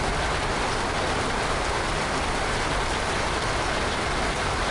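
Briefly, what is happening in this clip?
Steady rain falling.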